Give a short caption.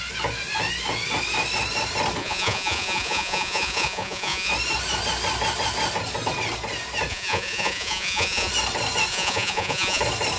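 Electric drill driving a trotline line-puller wheel, its motor whining steadily with a regular ticking as the line runs through.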